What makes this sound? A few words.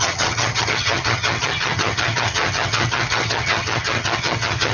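machine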